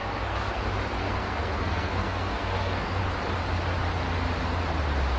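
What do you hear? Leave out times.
Steady rushing outdoor background noise with a low rumble.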